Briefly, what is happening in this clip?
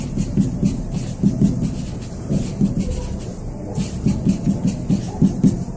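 Marker drawing on a large sheet of brown paper: a quick, irregular run of short strokes rubbing and scratching across the paper as lines and letters are drawn.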